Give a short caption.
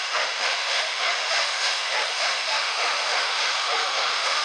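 Flying Scotsman, an LNER A3 Pacific steam locomotive with three cylinders, working steam as it pulls a train away.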